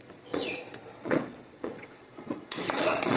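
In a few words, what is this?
spoon in pot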